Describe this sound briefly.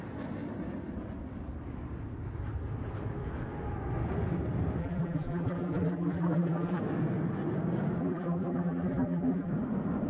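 Jet noise from the Blue Angels' F/A-18 Hornets flying overhead.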